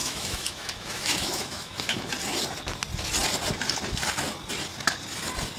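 Knife working the hide off a cow carcass: scattered short scrapes and ticks of the blade against skin and fat.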